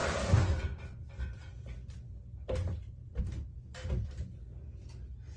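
A rustle and a thump about half a second in, then a few separate knocks: a step ladder being climbed and a black wire basket being handled and set against a high shelf.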